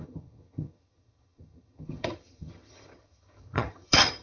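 Scattered knocks and clicks of hand tools handled on a wooden workbench: a pin spanner on an angle grinder's flange nut, and the grinder and spanner being lifted and set down, with the sharpest clack near the end.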